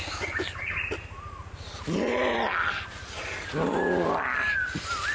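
Two loud, drawn-out growling roars about two seconds apart, each rising and then sinking in pitch. A short whistled call sounds near the end.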